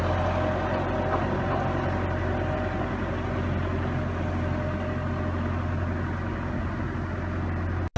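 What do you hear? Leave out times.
Antonio Carraro TRX9900 tractor's diesel engine running steadily at a distance and slowly growing fainter as it drives away.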